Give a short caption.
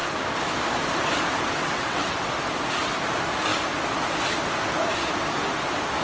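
Steady rushing noise.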